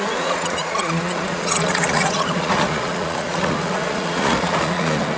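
Toyota Land Cruiser driving over a rough gravel and volcanic-sand track: the engine note rises and falls a little under the noise of tyres on loose stones, with many scattered clicks and knocks from stones and cabin rattles.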